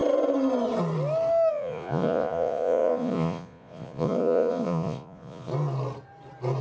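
Male lion roaring: one long, loud roar, then a run of shorter roars about a second apart, each shorter than the last.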